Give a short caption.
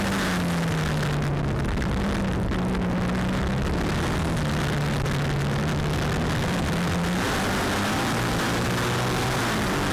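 Racing sidecar outfit's engine at full throttle, heard close up and loud, its pitch climbing and dropping several times as the revs go up and down, over a steady rush of wind and road noise.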